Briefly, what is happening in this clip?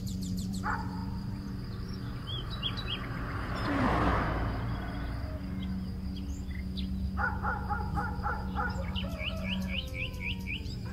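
Small songbirds chirping and singing short repeated trills, over a faint low steady hum.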